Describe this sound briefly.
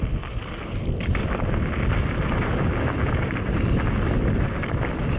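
Mountain bike rolling fast downhill over loose gravel: tyres crunching and rattling over stones, with wind rushing over the camera microphone.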